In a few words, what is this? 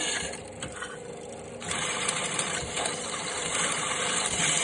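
drill press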